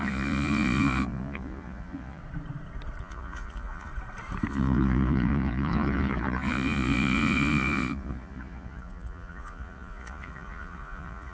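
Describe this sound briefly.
Scuba diver breathing through a regulator underwater.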